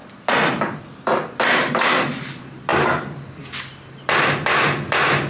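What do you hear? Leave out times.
Claw hammer striking the top of a teak window frame set in a concrete wall, in a quick, irregular series of over a dozen loud blows, some with a short scraping tail, as the frame is knocked loose.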